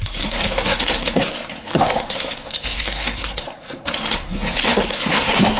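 White plastic packing bag crinkling and rustling as it is pulled out of a cardboard shipping box, with a few light knocks of hands against the cardboard.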